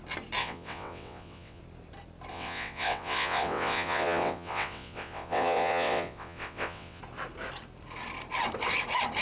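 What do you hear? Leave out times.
Hand hacksaw cutting a steel die blank held in a vise. A few light, uneven strokes come first while the blade starts its cut on a corner.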